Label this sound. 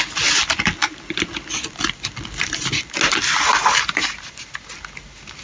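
packaging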